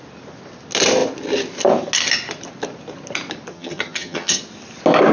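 Steel tools and a differential pinion gear clinking and knocking against each other and the wooden workbench while a screwdriver is worked at the pinion's bearing cage. A handful of sharp metallic clinks with gaps between, the loudest about a second in and near the end.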